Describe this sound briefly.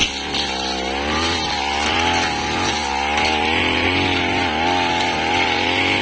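Backpack brush cutter engine running at high revs as its blade cuts through wiry weeds and brush, the pitch dipping and recovering over and over as the blade takes load. A few sharp clicks.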